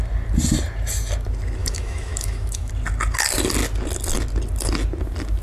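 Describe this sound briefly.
Close-miked eating of panipuri.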